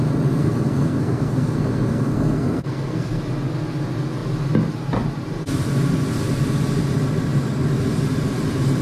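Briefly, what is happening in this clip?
Beef steak and garlic sizzling in oil in a frying pan over a gas burner, under a steady low rumble.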